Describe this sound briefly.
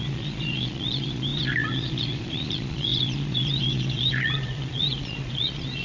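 A chorus of birds chirping and twittering.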